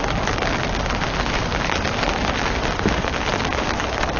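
Rain falling on a fishing brolly's fabric canopy: a faint steady hiss with scattered single drops tapping on the fabric.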